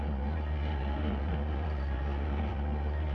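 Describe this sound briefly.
Excavator-mounted R-Top stump drill grinding down into a tree stump, with the mini excavator's diesel engine running steadily under hydraulic load beneath the irregular crackle of wood being cut.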